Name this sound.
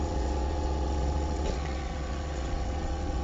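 hum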